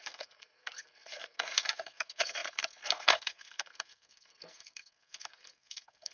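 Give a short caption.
Cardboard box and packing being handled as a 3D printer is unpacked: a dense run of rustling, scraping and crackling.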